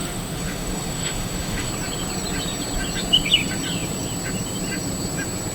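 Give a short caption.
Birds chirping and calling at dawn in short, scattered bursts.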